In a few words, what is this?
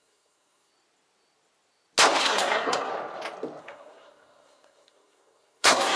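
rifle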